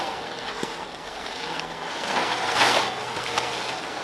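Large plastic tarpaulin rustling and crinkling as several people haul it up and bunch it together, swelling louder about two and a half seconds in.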